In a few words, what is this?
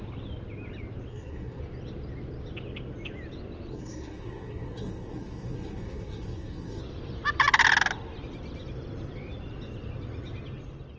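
turkey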